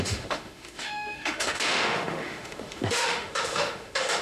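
A barred jail cell door squeals briefly, then clangs shut with a loud ringing clank, followed by further knocks and clicks of metal.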